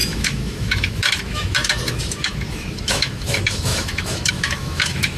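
Irregular metallic clinks and taps of hand tools and loose parts working on a Bedford truck's front brake backing plate and wheel spindle.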